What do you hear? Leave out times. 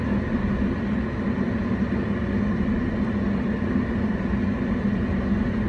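Steady hum of a car's engine and cabin noise, heard from inside the car as it moves slowly.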